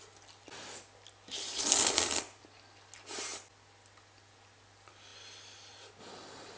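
Close-up eating sounds: a few short noisy slurps and breaths, the loudest about two seconds in, over a steady low hum.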